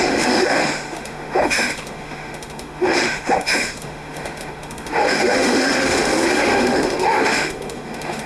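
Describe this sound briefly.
Typing on a computer keyboard: runs of rapid key clicks in several bursts.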